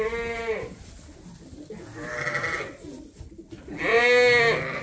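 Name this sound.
sheep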